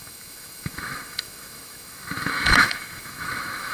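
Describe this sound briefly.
Fleece sleeves rubbing and rustling against the camera microphone as an angler casts a fishing rod.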